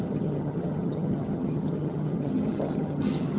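Dry-erase marker being written with on a whiteboard: faint, short squeaking and scratching strokes over low, steady room noise.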